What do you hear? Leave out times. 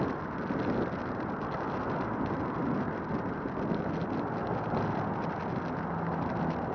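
Steady rush of wind on the microphone mixed with passing road traffic, heard from a moving e-bike.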